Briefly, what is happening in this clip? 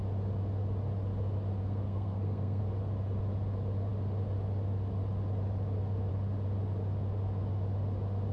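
Steady drone of an ATR 72-600's twin turboprop engines and propellers in flight, heard inside the cockpit: a deep, even hum under a rush of air noise.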